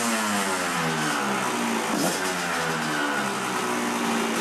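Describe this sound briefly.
1999 Honda CR125's single-cylinder two-stroke engine running with the throttle blipped over and over, each rev rising sharply and dying back.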